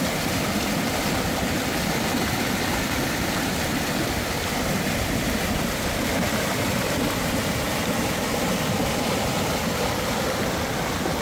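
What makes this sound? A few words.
water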